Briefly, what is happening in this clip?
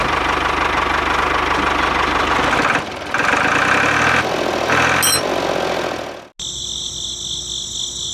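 Crickets trilling steadily.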